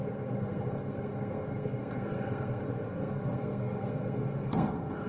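Chopsticks stirring pork and potato pieces in a stainless steel saucepan on an induction hob, over a steady kitchen hum with a low held tone. About four and a half seconds in, the chopsticks clack once against the pan.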